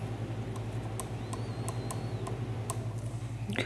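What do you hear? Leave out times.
Rod-building power wrapper motor running steadily, turning the rod while thread is wrapped over a hook keeper.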